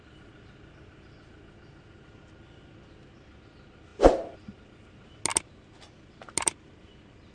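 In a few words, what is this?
axe head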